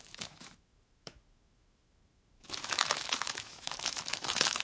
Plastic bag crinkle and crumple
A hand being put into a thick plastic bag.
bag, crinkle, crumple, crumpling, plastic, plastic-bag